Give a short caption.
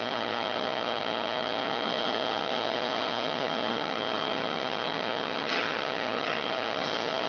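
Steady machinery hum with a constant whine. A handful of short, sharp clicks and knocks come and go as the stamping-foil roll and the metal rollers are handled.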